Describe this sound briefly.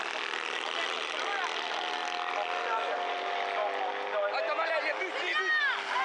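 Racing buggy engines running and revving around a dirt track, with rising and falling pitch sweeps as the buggies accelerate and pass. A public-address voice is mixed in.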